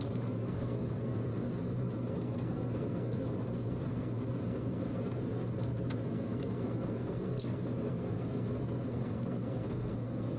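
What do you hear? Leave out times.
Drill press motor running steadily while a twist drill bores mounting holes in a metal block.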